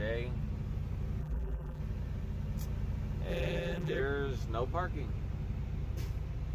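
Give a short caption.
Semi truck's diesel engine running with a steady low drone, heard inside the cab.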